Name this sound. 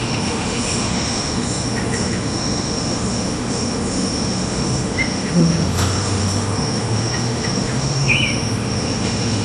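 insects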